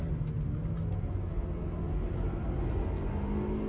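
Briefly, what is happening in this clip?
Turbocharged Mazda MX-5's four-cylinder engine running hard at speed.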